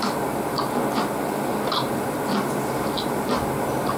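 Close-miked chewing: irregular wet mouth clicks about twice a second as bamboo shoots (menma) are chewed, over a steady background hiss.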